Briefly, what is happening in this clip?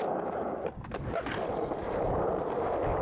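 Skateboard wheels rolling over the skatepark ground, a steady gritty rumble, broken several times by sharp clacks of the board popping and landing.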